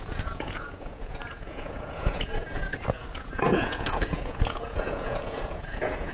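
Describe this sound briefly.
Close-up eating sounds: chewing, and a hand working rice and curry on a steel plate, with scattered sharp clinks.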